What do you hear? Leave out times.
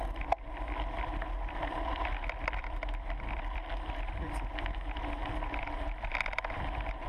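Steady wind rumble on the microphone of a camera riding with a mountain bike, with the tyres rolling over a gravel track and scattered brief clicks and knocks from the bike.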